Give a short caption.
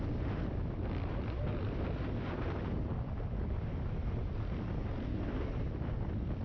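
Wind buffeting a helmet-mounted microphone on a moving off-road motorcycle, steady and loud, with the bike's engine running underneath it.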